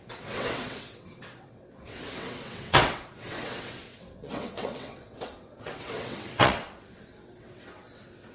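Kitchen drawer sliding open and shut, with a sharp knock about three seconds in and another near seven seconds as it bangs closed.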